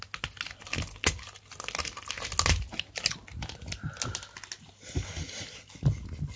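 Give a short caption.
Glen of Imaal terrier chewing and tearing apart a dry, white-painted pine cone: irregular crunching and crackling as the scales break off.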